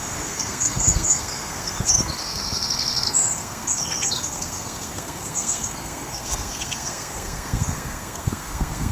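Small birds chirping in the background, many short high calls with a brief rapid trill about two and a half seconds in, over soft low thumps and rustling.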